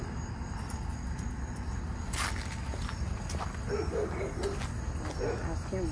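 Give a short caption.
Night-time outdoor ambience of crickets trilling steadily over a low rumble, with faint distant voices now and then.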